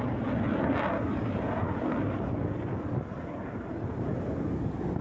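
Engine noise of an aerobatic airplane trailing smoke overhead, a steady rushing sound that drops off about three seconds in, with some wind on the microphone.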